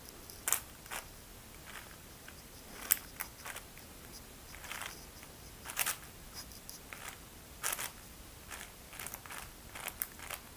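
A 6x6 Rubik's cube's plastic layers being turned by hand through a long algorithm: faint clicks and swishes at uneven intervals, about one or two a second, with a few louder clacks.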